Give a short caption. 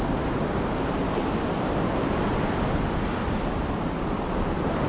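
Mediterranean surf washing onto the shore in a steady, continuous rush that swells now and then, with wind rumbling on the microphone.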